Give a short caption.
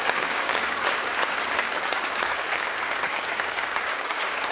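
Audience on its feet applauding: dense, steady clapping from many hands.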